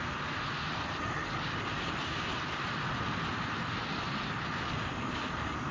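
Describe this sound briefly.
Honda CB750 motorcycle's inline-four engine running steadily while riding, mixed with a constant rush of wind and road noise on the bike-mounted microphone.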